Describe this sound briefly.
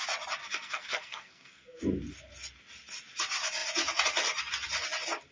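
Shaving brush worked fast through soap with added water to build a lather: a faint, rapid scratchy swishing in two spells.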